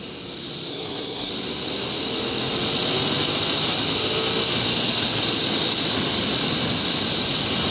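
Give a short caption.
Hyosung GT650R's V-twin engine under way at road speed, under heavy wind rush on the microphone.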